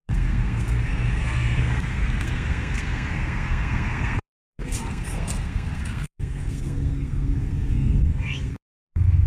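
Downtown street ambience: a steady low rumble of traffic with voices in the background, broken into short pieces by brief silences.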